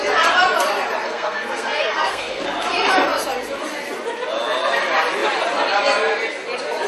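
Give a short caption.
A man speaking into reporters' microphones, with crowd chatter in a large room behind him.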